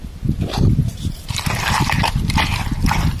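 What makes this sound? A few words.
mortar and pestle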